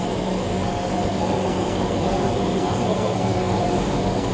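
A steady low machine hum over an even wash of noise, holding level throughout.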